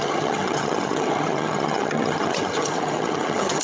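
Hands handling a rolled paper tube: a few short taps and clicks over a steady background hiss, the sharpest about two and a half seconds in and near the end.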